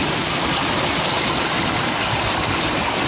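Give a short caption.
Stream water running over rocks and a small waterfall: a steady, even rush of water.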